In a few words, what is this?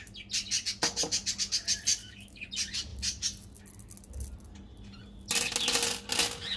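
candy wrapper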